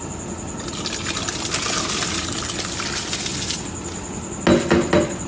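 Soaked rice sliding out of a plastic bowl into a pot of hot water, a splashing hiss for about three seconds, then three quick knocks as the bowl is tapped against the aluminium pot.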